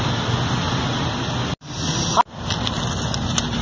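Steady outdoor background hiss with no clear single source, cut off twice by brief silent gaps at edits about two seconds in, with a short rising sound just before the second gap.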